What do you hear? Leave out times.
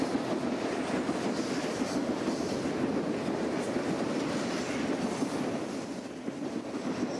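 Freight train cars rolling past steadily, their wheels clicking over the rail joints in a regular clickety-clack.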